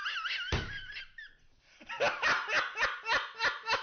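A man laughing hard in loud rhythmic bursts, about four a second, through the second half. Before it comes a high wavering squeal with a single thump about a second in.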